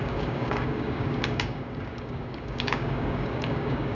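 Steady low mechanical hum of pizzeria kitchen equipment running, with a few sharp clicks and knocks about one and a half and three seconds in.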